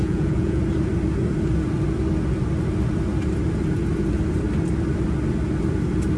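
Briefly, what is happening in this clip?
Steady in-flight cabin rumble of a Boeing 787-9 airliner, engine and airflow noise heard from a window seat, with a steady low hum running through it.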